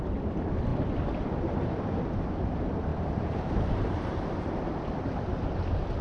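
Ocean waves washing against jetty rocks, a steady rushing surf, with wind buffeting the microphone.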